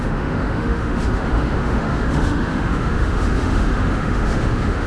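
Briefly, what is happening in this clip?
City street ambience: steady road-traffic noise with a low, uneven rumble as cars drive past.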